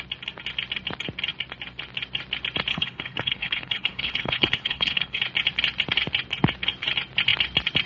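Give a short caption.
Telegraph clicking out Morse code: fast runs of clicks with short pauses.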